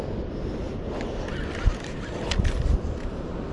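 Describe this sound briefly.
Irregular knocks, rubs and scrapes of handling on a rod-mounted camera as a spinning reel is cranked against a hooked bat ray, over a steady background hiss.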